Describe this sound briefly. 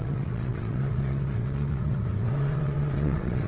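Side-by-side UTV engine running as it drives along, its pitch dropping and rising several times as the throttle eases off and comes back on.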